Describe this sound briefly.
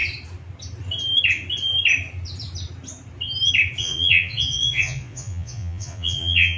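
Prinia (prenjak) calling.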